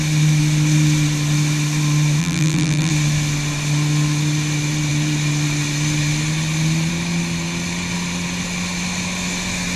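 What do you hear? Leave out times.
Jet ski engine running steadily at speed while towing an inflatable tube, a constant hum over the hiss of rushing water from the wake.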